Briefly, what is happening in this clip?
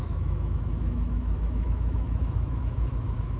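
Semi truck cab at road speed: a steady low rumble of engine and road noise that swells and eases a little.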